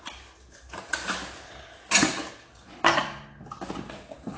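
A cardboard slime-kit box being tipped and shaken, its contents rattling and knocking inside, with two sharper knocks about two and three seconds in.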